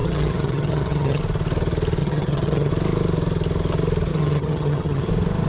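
Motorcycle engine running steadily while under way, with a fast, even firing beat.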